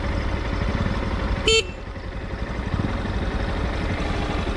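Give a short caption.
Motorcycle running with a steady low rumble of engine and road noise.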